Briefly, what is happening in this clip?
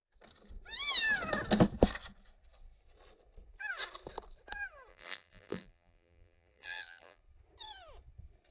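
A roughly two-week-old kitten mewing repeatedly in thin, high cries that bend in pitch, calling for its milk feed.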